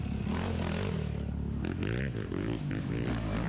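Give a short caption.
Racing ATV engines revving up and down hard as quads power along a dirt woods trail, in several cut-together passes.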